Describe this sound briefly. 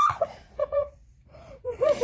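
Baby squealing in high-pitched shrieks.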